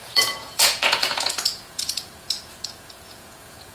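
Light clicks and clinks of a metal measuring spoon and a plastic spice-jar cap being handled over a mixing bowl. There are several quick taps in the first two seconds, the loudest about a second in, one with a short metallic ring, and a few fainter ticks after that.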